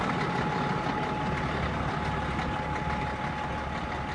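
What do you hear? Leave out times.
Caterpillar 1674 diesel engine in a heavy truck, idling steadily.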